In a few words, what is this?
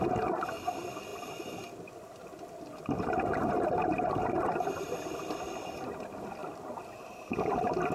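bubbles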